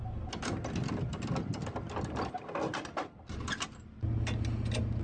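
Metal clinking and rattling as a boat trailer's coupler and safety chain are hooked to a pickup's ball hitch, many sharp clanks in quick succession, over a steady low hum of the truck's engine idling.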